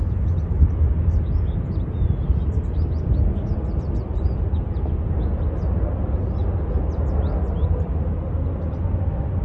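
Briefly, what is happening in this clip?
Small birds chirping off and on over a steady low rumble.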